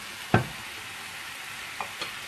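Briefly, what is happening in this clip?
Tomato-chilli sauce with diced bell peppers sizzling steadily in a non-stick frying pan as it cooks down. A wooden spatula knocks against the pan a few times.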